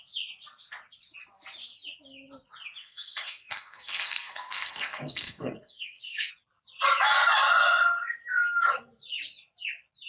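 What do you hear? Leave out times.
Small birds chirping again and again.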